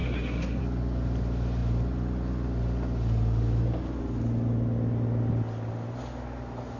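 Bobcat E35i mini excavator's diesel engine running steadily while it digs and swings a loaded bucket. The engine note swells twice under hydraulic load, about halfway through and again for about a second, then settles back near the end.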